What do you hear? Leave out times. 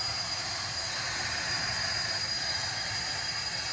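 CNC plasma cutter torch cutting through steel plate: a steady loud hiss with a thin high whine.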